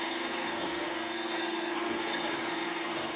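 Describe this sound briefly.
Electric pressure washer running steadily, its motor humming under the hiss of the water jet as it blasts moss off concrete steps.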